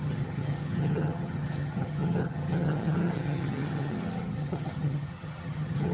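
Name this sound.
car exhaust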